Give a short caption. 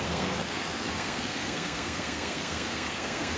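Steady, even rushing noise with no distinct events standing out.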